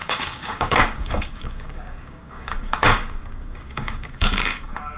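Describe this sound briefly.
Plastic wrap crinkling and cardboard scraping as an Upper Deck Splendor hockey card box is unwrapped and its outer sleeve slid off. Several short rustles.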